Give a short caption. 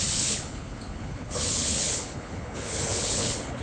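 Fabric spreading machine at work, giving repeated bursts of hiss.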